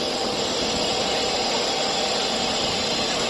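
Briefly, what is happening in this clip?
Sany 80-tonne mobile crane's engine and hydraulics running steadily as it swings a suspended crusher screen box, a dense mechanical noise with a faint steady hum under it.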